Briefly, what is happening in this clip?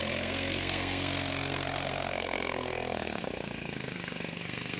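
Ford V8 engine running and being revved up and down several times, the revs sagging briefly in between.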